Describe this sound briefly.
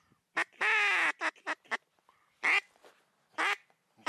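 Duck quacking.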